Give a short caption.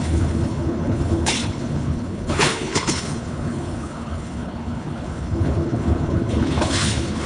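Metal parts clinking and clanking as they are handled at the welding jigs of a robot welding cell, over a steady machinery hum.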